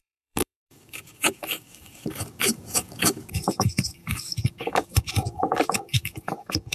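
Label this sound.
kneading dough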